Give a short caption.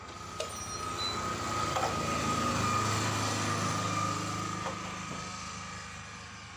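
Irregular metallic clicks and knocks from hand tools and wheel parts as a motorcycle's rear wheel is worked on at the axle.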